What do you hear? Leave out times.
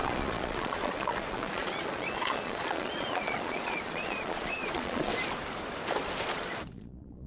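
River water rushing around a brown bear wading with a salmon, with a few sharp splashes and many short chirping bird calls over the water noise.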